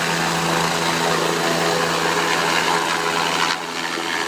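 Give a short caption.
Helicopter's turbine engine and rotor running steadily on the ground, a steady drone with a few held tones over rotor noise.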